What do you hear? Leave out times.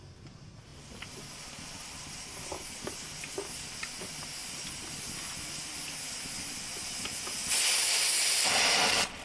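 Pressure cooker venting steam.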